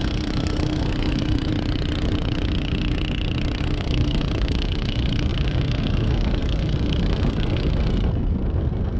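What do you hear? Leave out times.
Small vintage-style open-wheel race car's engine running hard, heard on board with wind and road noise.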